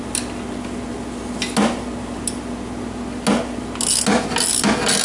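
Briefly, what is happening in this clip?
Small hand wrench working the distributor hold-down bolt on a 5.2L (318) V8: scattered metallic clicks and knocks.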